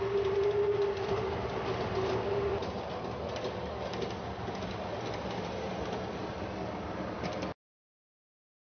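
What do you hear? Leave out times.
O scale model CTA 'L' train running along its track, with a steady run, a motor whine that rises and falls and many small clicks.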